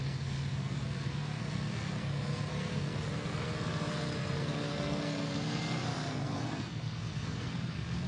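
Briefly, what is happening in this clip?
Ford sand drag truck's engine running at low speed, its pitch sagging a little.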